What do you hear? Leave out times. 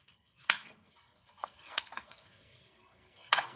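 A steel tool prying and scraping the old oil seal out of the bearing housing of a washing machine's metal drive hub. Sharp metal clicks and scrapes come at irregular intervals, in bunches.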